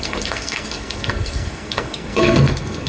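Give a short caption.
Pork belly deep-frying in a pot of oil, crackling and popping steadily.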